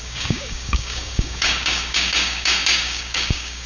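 Chalk tapping on a blackboard while writing, a quick run of about nine sharp taps, roughly four a second, in the second half. A few dull low thumps come before it.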